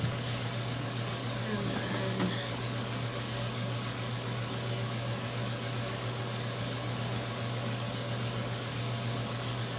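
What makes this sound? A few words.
room hum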